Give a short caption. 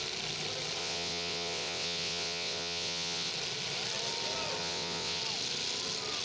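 Several demolition derby cars' engines running together as the cars shove into one another, a steady loud din with crowd voices mixed in.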